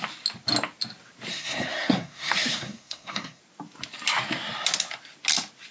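Scattered clicks and short scrapes of a screwdriver working at the screws of a Poulan 1800 Woodshark chainsaw's housing, with a run of sharper clicks near the end.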